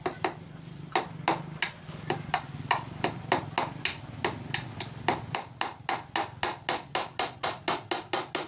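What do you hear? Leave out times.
Hammer driving nails into 12 mm plywood panels of a speaker box.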